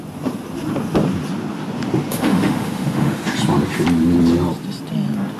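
Indistinct talking, with scattered fragments of voices, most noticeable about four seconds in, over steady room noise.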